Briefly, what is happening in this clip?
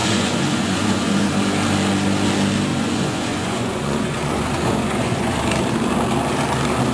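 Mainca CM-41 bowl cutter running, its knives spinning through meat paste in the turning bowl.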